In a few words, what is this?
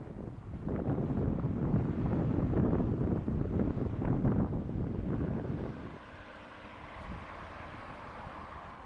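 jet engine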